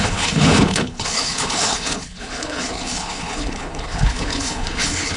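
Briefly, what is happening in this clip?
Electric motor and gear drive of an RC scale crawler whining as it crawls over creek rock.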